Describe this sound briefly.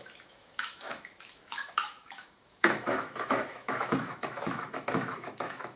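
Wallpaper paste being stirred with a stick in a plastic bucket of water.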